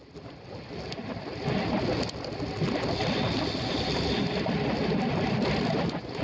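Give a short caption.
Wind rushing over the microphone of a camera on a moving racing bicycle, a loud rumbling noise that drops away briefly several times as the airflow eases.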